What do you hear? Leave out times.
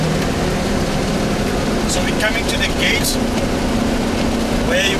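Tour bus engine and tyres on a gravel road, heard from inside the cabin while driving.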